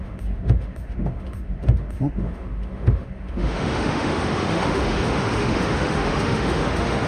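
Irregular low thumps and knocks, heard from inside a car driving along a flooded road. About three and a half seconds in, this cuts to a steady, loud rush of muddy floodwater pouring down a slope as a flash-flood torrent.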